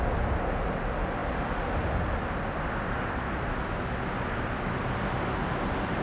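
Steady low rushing rumble of a distant ICE high-speed electric train running along the line.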